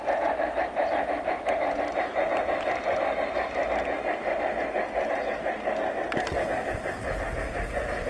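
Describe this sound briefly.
Large-scale garden-railway model steam locomotive running along the track with its coaches: a steady mechanical hum with rapid, irregular ticking.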